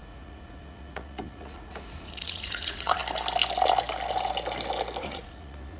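A couple of light clicks, then hot water pours from a Ruhens water-purifier dispenser into a glass over a tea bag for about three seconds and stops sharply.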